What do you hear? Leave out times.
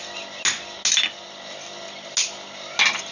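Hand hammer striking a machete blade held in tongs on an anvil while forging it.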